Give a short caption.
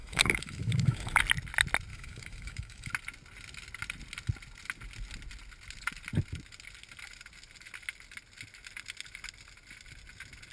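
Underwater ambience picked up by a diver's camera: a steady crackling hiss with scattered sharp clicks.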